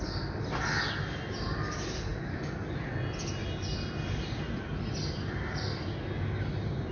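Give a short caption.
Several birds calling: many short, high chirps repeat throughout.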